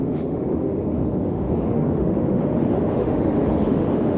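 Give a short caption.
Wind rushing over a handheld camera's microphone as a tandem paraglider flies: a loud, steady low rush with no break.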